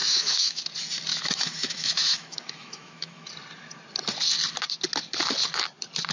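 Computer keyboard typing: runs of quick key clicks, a pause in the middle, then more keystrokes.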